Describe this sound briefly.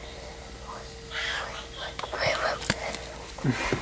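Soft whispering, with a couple of sharp clicks.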